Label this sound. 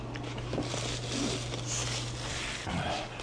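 packaging rustle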